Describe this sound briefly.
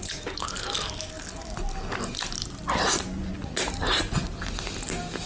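Close-miked chewing and biting of white butter chicken torn off the bone.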